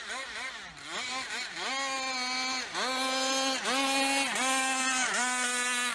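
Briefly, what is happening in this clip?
Small two-stroke fuel engine of a radio-controlled racing boat running at high revs, its pitch surging up and down in quick repeated arcs.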